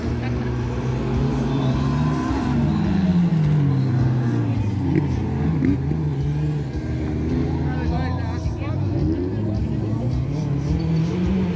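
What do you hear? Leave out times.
Engines of several off-road racing buggies revving up and down as they race around a dirt track, their pitch rising and falling again and again as they accelerate and back off.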